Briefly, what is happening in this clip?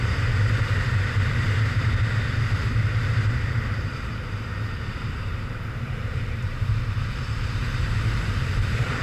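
Wind rushing over a camera microphone carried by a flying paraglider.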